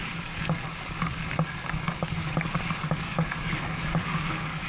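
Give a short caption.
Bicycle riding over a rough path surface: a steady hiss of tyres and wind with frequent irregular knocks and rattles as the bike and its mounted camera jolt over bumps.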